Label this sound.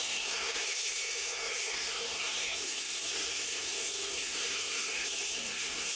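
belt grinder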